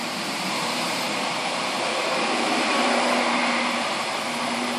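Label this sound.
engine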